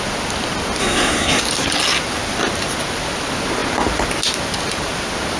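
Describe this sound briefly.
Craft knife cutting a thin strip of obeche wood on a cutting mat: faint scattered clicks and short scraping cuts.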